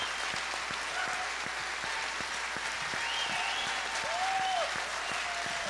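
Audience and band applauding: dense, steady hand-clapping.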